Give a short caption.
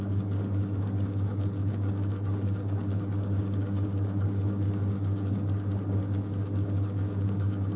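Electric potter's wheel running with a steady low hum, with the wet sloshing of water-slicked hands on spinning clay as a pot is thrown.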